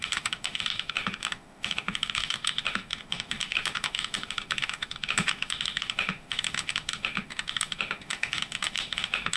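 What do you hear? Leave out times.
Continuous fast typing on an OTD 356 mini mechanical keyboard with an aluminium plate, vintage Cherry MX Black linear switches on lubed 55 g springs and DCS-profile keycaps.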